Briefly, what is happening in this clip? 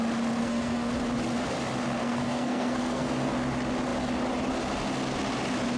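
Saab 340B's twin General Electric CT7 turboprop engines running on the ground, a loud, steady propeller drone with several held tones.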